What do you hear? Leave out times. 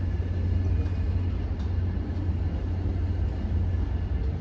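MBTA diesel commuter rail trains moving through the station tracks: a steady low rumble with faint steady high-pitched tones above it.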